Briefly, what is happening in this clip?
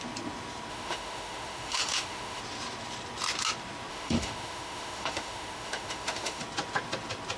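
Irregular clicks and light taps of paper and small crafting tools being handled on a work table.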